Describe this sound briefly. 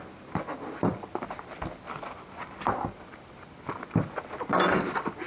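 Pneumatic upholstery staple gun driving 8 mm staples through vinyl into a dirt bike's plastic seat base. About fifteen sharp shots come at uneven spacing, some in quick runs, with softer handling noise between them.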